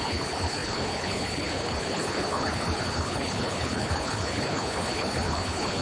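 A fast, shallow stream rushing over rocks: a steady rush of water with no breaks. A thin, steady high-pitched whine runs underneath it.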